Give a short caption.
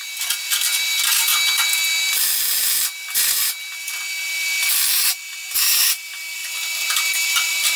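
Electric arc welding on steel, crackling and hissing in several short runs with brief pauses.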